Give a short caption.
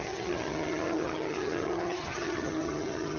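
Racing motorcycles passing one after another at speed, their engine notes dropping in pitch as each goes by, with several engines heard at once.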